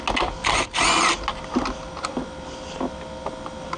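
Cordless drill fitted with a 13 mm socket, spinning in one short burst of about half a second, about a second in, to back out a center-console bolt. Scattered sharp clicks and knocks of the socket on the bolt come before and after it.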